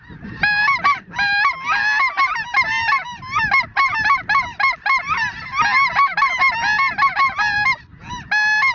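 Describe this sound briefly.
Chorus of snow geese calling.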